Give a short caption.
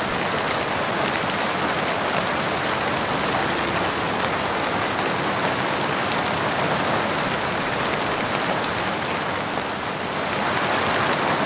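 Rain falling steadily on a wet tiled porch floor, an even hiss of many drops splashing on the tiles.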